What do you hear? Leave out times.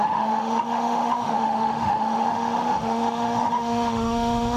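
Mazda Miata NA's four-cylinder engine held steadily at high revs, with only brief dips, while the rear tyres spin and squeal in a smoky burnout.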